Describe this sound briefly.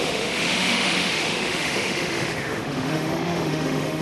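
Mazda MX-5 Miata's four-cylinder engine on an autocross run, heard from inside the car, its pitch rising and falling again and again as the throttle opens and closes through the course. The tires squeal at times through the turns.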